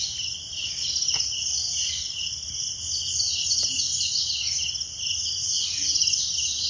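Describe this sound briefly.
A steady, high-pitched chorus of insects, dense and continuous, with faint scattered bird calls beneath it.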